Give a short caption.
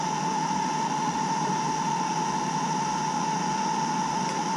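Hand-held propane torch burning steadily while heating a copper pipe fitting for soldering: a constant hiss with a steady tone over it.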